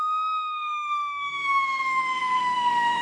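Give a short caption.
Fire truck siren wailing: it winds up quickly, coasts slowly down in pitch and winds up again.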